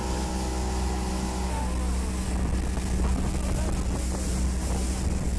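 A speedboat's outboard motor running at speed, a steady low drone, with wind buffeting the microphone.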